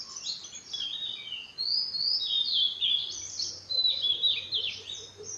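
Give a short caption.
Yellow-billed babblers chattering.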